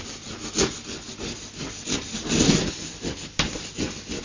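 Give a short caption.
Chalk writing on a blackboard: faint scratching strokes of cursive handwriting.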